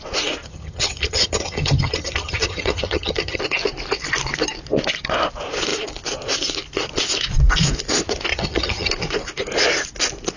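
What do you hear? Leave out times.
Close-up eating sounds: chewing and crunching on pieces of crab, with a steady run of wet clicks and crackles.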